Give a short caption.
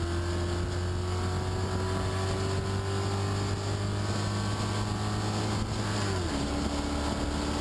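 Race car engine at full throttle, heard from the roofless cockpit.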